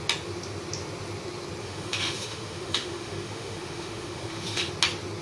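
Boondi (drops of besan batter) frying in a wok of hot oil with a steady low sizzle, batter dripping through a perforated metal ladle, with a few short metallic clicks of the ladle against the pan.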